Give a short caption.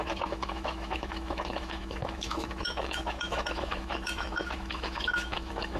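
Close-up eating sounds: chopsticks clinking against ceramic bowls, several clinks ringing briefly, with mouth noises of sipping from a bowl and chewing.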